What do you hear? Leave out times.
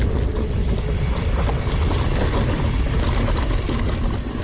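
Wind buffeting the microphone along with the rattle and rumble of a mountain bike's tyres and frame at speed on a rough dirt descent, with occasional sharp knocks.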